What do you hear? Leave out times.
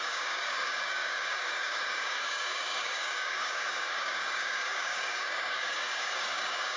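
Gas torch flame hissing steadily as it heats the copper sweat joints of a zone valve for soldering.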